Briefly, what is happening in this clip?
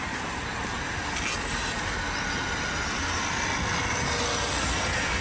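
Fiat Doblò van driving past.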